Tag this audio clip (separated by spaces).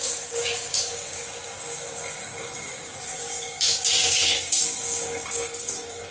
having bathroom